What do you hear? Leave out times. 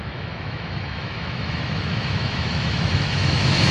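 B-52 bomber's eight jet engines at takeoff thrust as it rolls down the runway and passes by, growing steadily louder.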